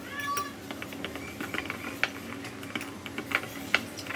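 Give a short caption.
A metal teaspoon stirring thick bleach cream and activator powder in a small ceramic bowl.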